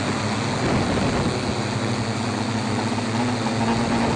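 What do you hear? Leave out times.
Tarot 680Pro hexacopter's six electric motors and propellers hovering: a loud, steady drone with one constant hum.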